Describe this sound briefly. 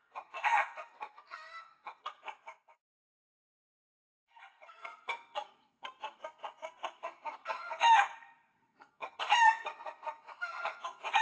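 Chickens clucking in repeated bursts of rapid pulses.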